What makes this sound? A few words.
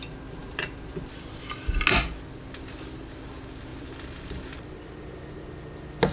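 frying pan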